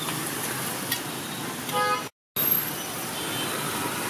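Steady rumble of busy street traffic, mostly motorbikes, with a short horn toot about two seconds in. The sound cuts out completely for a split second just after the toot.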